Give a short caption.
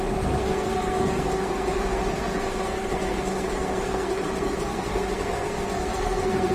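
Maya single-head embroidery machine switched on and standing idle, giving a steady electrical hum with a few constant tones.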